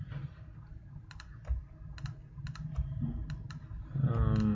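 Scattered keystrokes on a computer keyboard, a few separate clicks at uneven intervals, with a short hummed vocal sound near the end.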